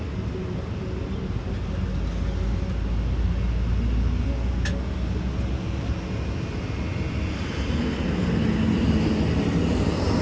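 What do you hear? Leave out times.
Steady outdoor rumble of traffic and wind with a faint hum.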